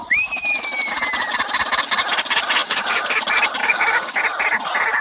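White-breasted waterhen calling: a rapid string of repeated loud notes, after a single falling whistled note about half a second in.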